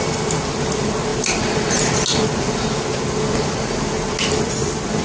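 Hot frying oil in a pot: a faint steady hiss with a few sharp crackling pops at uneven intervals, the loudest a little over two seconds in.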